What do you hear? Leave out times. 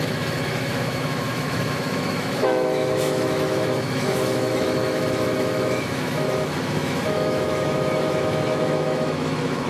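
Freight train diesel locomotive horn sounding a multi-note chord.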